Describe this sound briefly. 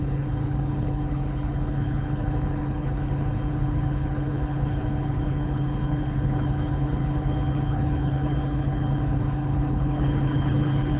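Helicopter in flight heard from inside the cabin: a steady, loud drone of engines and rotor, with a constant low hum and several steady higher tones above it.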